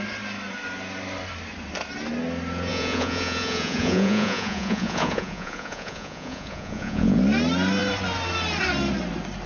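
Lifted Suzuki Jimny's engine revving hard under off-road load, its pitch rising and falling several times as the driver works the throttle.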